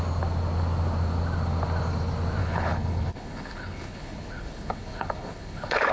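Jon boat's electric trolling motor humming low, then switched off abruptly about three seconds in. After it, a steady high insect buzz and a few short bird chirps carry on, with a brief clatter near the end.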